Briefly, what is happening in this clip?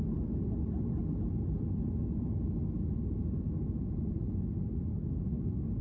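Boeing 737 cabin noise during the landing rollout: a loud, steady rumble of the engines and the runway under the wheels.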